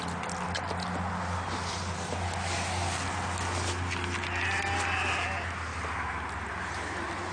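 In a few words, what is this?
ice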